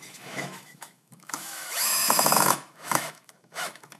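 Cordless drill-driver driving a Kreg pocket-hole screw, in one short run of under a second about halfway through, followed by a couple of light knocks.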